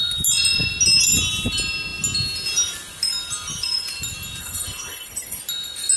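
Tubular wind chimes ringing in the wind, several tones struck together in irregular clusters and ringing on, with wind rumbling on the microphone underneath.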